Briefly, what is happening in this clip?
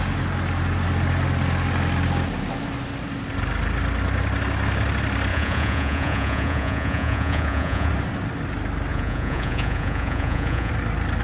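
Diesel tractor engine labouring under load as it drags a loaded thresher through deep mud, its low drone changing pitch a few times as the revs rise and fall.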